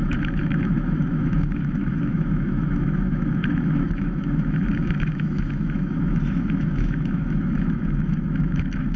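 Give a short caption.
Steady rolling rumble of a mountain bike ride heard through a bike- or helmet-mounted action camera: tyres on asphalt with a constant hum, and a few faint clicks and rattles.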